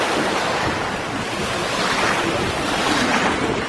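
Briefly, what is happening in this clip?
Small waves breaking and washing in over shallow water at the shoreline, the hiss of surf swelling in several surges. Wind buffets the microphone with a low rumble underneath.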